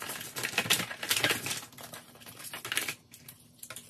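Plastic packaging crinkling and a clear acrylic stamping plate being handled, with light clicks and taps against the platform. The rustling and clicking thin out after about three seconds, and a single sharp click comes near the end.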